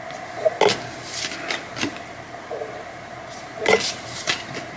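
Pokémon trading cards being handled as they are flipped through one by one: two sharp card snaps or taps about three seconds apart, with fainter rustles of card stock between them.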